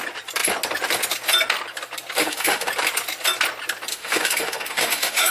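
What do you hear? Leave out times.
Dillon 650 progressive reloading press being cycled by hand.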